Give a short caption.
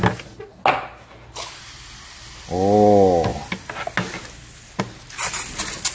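Hand-pumped 20-litre backpack sprayer being worked to build pressure: irregular knocks and creaks of the pump lever and piston.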